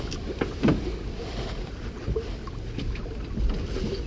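A small boat sitting on the water, with a steady low rumble of wind and water against the hull. A few faint ticks of handling sound in the first second.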